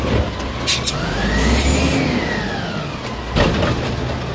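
Diesel engine of a WhiteGMC garbage truck running, revving up and settling back with a whine that rises and falls, and a sharp knock about three and a half seconds in.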